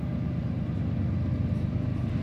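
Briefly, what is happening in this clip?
BNSF GE diesel locomotives leading an intermodal freight train on the approach: a low rumble that slowly grows louder.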